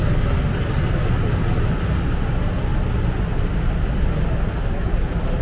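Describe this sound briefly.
Busy town street ambience: a steady low rumble with a faint murmur of voices.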